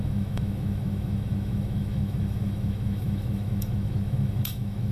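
A steady low background hum, with a few small sharp clicks of Nokia N71 housing and keypad parts being handled and fitted together; the loudest click comes near the end.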